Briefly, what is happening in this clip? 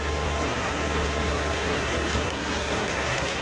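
HO scale model freight train rolling past, a steady rumble with its wheels clicking irregularly over the rail joints.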